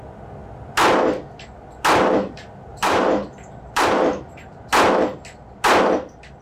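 A .45 ACP 1911 pistol firing seven shots at an even pace of about one a second, starting about half a second in. It is being function-tested for feeding from a ten-round magazine.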